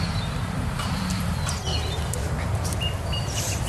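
Small birds chirping in short, high calls, with a quick run of brief notes about three seconds in, over a steady low rumble.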